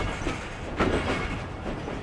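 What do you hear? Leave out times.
Passenger train coach running over the track, its wheels clacking irregularly over rail joints and points above a steady rumble and rattle of the carriage, heard from the open coach door.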